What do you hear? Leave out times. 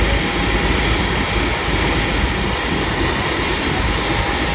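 Jet aircraft engine noise, a steady high-pitched whine over a low rumble.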